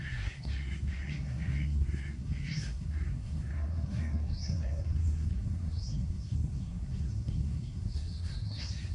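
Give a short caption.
Small birds chirping repeatedly, with a couple of quick trills, over a steady low rumble.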